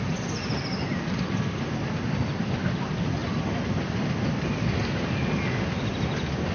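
Saxon I K narrow-gauge steam locomotive and its short train rolling slowly in, a steady low rumble with no distinct exhaust beat. A few short high chirps come near the start and again near the end.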